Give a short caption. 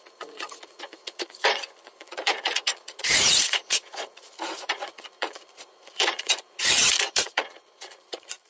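Irregular clicks, knocks and short scraping rubs of work on a wooden stud-wall frame, as boards and lumber are handled and shifted on a concrete floor. A dozen or so louder scrapes stand out among fainter ticks.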